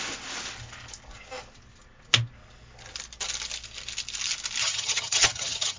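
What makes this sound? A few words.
card pack wrapper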